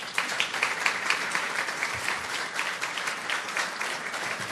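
Audience applauding: many hands clapping, breaking out suddenly and then holding steady.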